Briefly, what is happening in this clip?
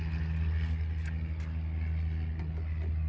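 A steady low engine drone that runs on without change.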